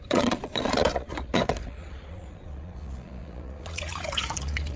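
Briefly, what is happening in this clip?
Water dripping and trickling from a wet pool skimmer net while toy cars are picked out of it.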